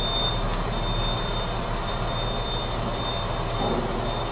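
Steady running drone of a truck at idle: a low hum with a thin, constant high whine.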